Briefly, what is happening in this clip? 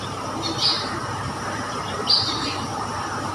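A bird chirping.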